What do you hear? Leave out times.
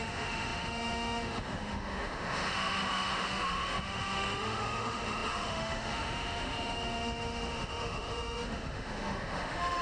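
Vortex ROK 125 single-cylinder two-stroke kart engine at racing speed, heard from onboard the kart. The revs climb steadily along the straights and fall away sharply into the corners, several times over the lap.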